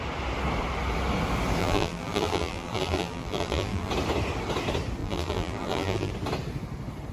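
A Taiwan Railways train passing close by. The rush of the train builds up, then its wheels clack over the rail joints in a steady run of about two beats a second for some four seconds, and the sound dies away near the end.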